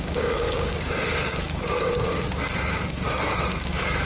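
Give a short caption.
A cyclist breathing hard and rhythmically while climbing a hill on a bicycle, each breath loud and steady in pace, over a constant background of road and wind noise.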